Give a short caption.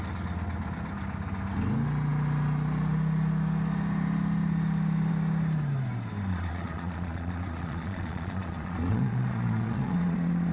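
A rebuilt Detroit Diesel 4-53, a two-stroke four-cylinder diesel, running in a 1977 Trackmobile 5TM rail car mover. It idles and is revved up and held several times.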